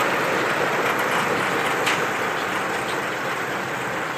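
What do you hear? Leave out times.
Tractor pulling a Welger round baler through a hay windrow, its engine and the baler's pickup and chamber running steadily.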